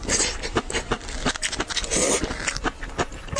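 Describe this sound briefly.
Close-up eating sounds of a person slurping and chewing noodles in spicy broth: a rapid run of wet mouth clicks and hissing slurps.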